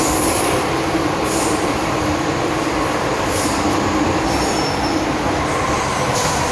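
MTR M-Train metro car running through an underground tunnel, heard from inside the carriage: a steady rumble of wheels and running gear with a wavering low hum and a few short high hisses.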